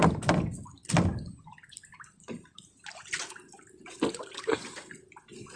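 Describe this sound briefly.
Water splashing and dripping as a wet fishing net is hauled out of the sea over the side of a wooden outrigger boat, with irregular splashes.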